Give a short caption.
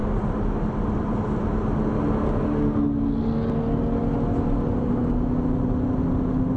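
Turbocharged car engine heard from inside the cabin at track speed, running on low boost.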